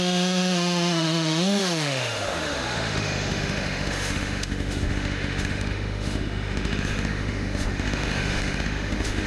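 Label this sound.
chainsaw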